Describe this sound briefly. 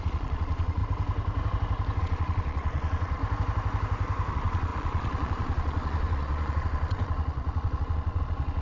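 Low-displacement motorcycle engine running steadily, its exhaust pulses an even rapid beat with no change in speed.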